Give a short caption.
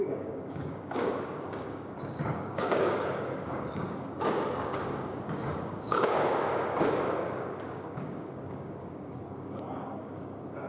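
Squash rally: the ball is struck by rackets and thuds off the court walls in quick succession, with short high squeaks of shoes on the wooden floor, all ringing in the court.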